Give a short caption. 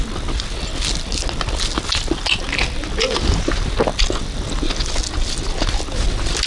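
Close-miked eating by hand: fingers squishing and mixing rice and curry on a steel plate, and chewing, heard as a run of irregular small clicks and wet squishes.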